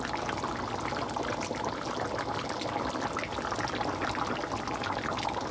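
Pot of goat meat and tomatoes in a thin yogurt-water gravy bubbling steadily on the boil, with many small pops and crackles.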